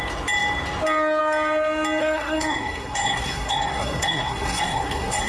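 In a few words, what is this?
train horn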